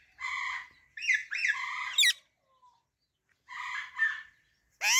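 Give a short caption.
Female Alexandrine parakeet calling.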